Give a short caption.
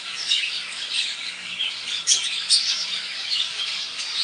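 A colony of zebra finches chirping and calling, many short calls overlapping without a break.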